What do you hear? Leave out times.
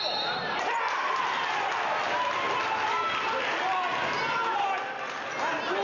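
Basketball being played in a gym hall: a ball bouncing on the hardwood floor and steady shouting and chatter from players, coaches and spectators.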